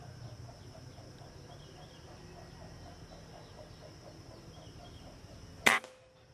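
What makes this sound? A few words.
air rifle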